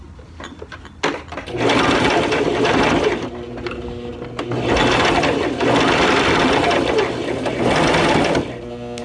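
Brother electric sewing machine stitching through folded cloth. It starts up about two seconds in, runs more slowly for a moment around the middle, then runs fast again and stops shortly before the end.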